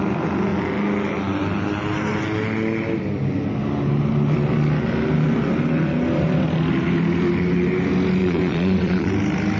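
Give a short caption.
Pre-war vehicle engines running loudly, their pitch climbing and shifting as the revs change.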